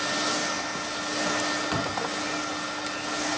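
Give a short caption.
Upright vacuum cleaner running steadily, a constant motor hum and whine over rushing air, swelling a little as it is pushed over a rug.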